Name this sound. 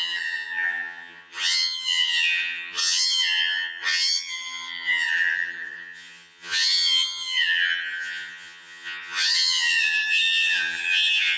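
cat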